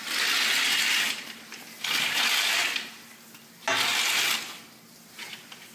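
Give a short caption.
Wrought-iron screen door being handled.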